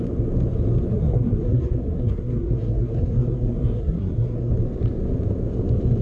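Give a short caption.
Steady low rumble of wind buffeting the camera microphone while riding a mountain bike.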